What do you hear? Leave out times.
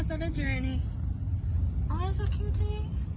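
Steady low rumble of a moving car heard from inside the cabin, with people talking over it.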